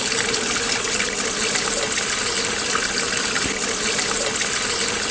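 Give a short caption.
Steady trickle of running water in a garden pond, an even rushing hiss that goes on without pauses or changes.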